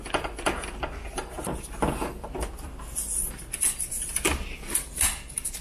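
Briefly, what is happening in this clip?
Gloved hands handling an old motorcycle indicator and its wire on a steel workbench.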